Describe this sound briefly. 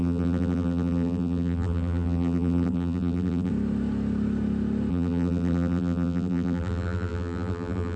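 CFMoto CForce 1000 ATV's V-twin engine through an Akrapovic exhaust, ridden hard.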